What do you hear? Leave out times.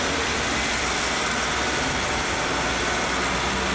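Diesel engine of a small TMT Cửu Long dump truck, loaded with sand, running steadily as the truck drives off.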